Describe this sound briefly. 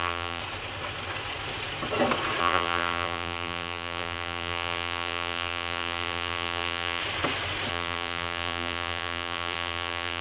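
Chicken fingers deep-frying in hot oil in a metal kadai.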